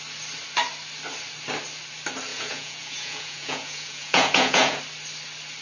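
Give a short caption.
Minced chicken sizzling as it fries in oil in a metal kadhai, with a steady hiss.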